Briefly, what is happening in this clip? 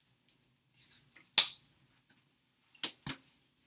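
Scattered soft clicks and taps of hands meeting and brushing while someone signs.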